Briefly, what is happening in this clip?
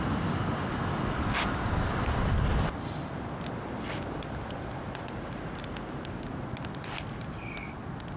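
Campfire burning in a fire ring, crackling with scattered sharp pops and snaps.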